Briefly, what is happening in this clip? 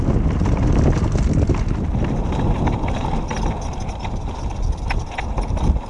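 Wind buffeting the microphone of a camera mounted on a Giant Trance mountain bike, over the rumble of tyres on a dry dirt trail at downhill speed, with the bike clattering and knocking over bumps.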